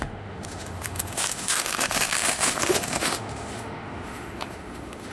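Plastic wrapper of a trading-card pack crinkling for a couple of seconds, starting about half a second in, as the pack is opened and the cards are pulled out, with a few light clicks of cards being handled.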